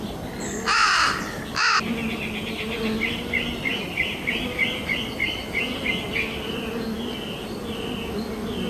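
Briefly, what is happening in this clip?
Honey bees buzzing steadily around flowers, a low, continuous hum.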